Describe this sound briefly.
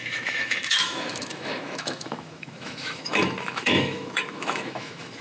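Irregular metallic clinks, taps and rattles of a two-into-one exhaust head pipe and its flange hardware being worked into position on a Harley-Davidson Dyna's exhaust ports, with sharp clicks, a few louder knocks and brief ringing of metal.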